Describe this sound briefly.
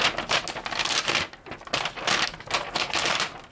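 Cat clawing and batting at a sheet of paper held over it during rough play.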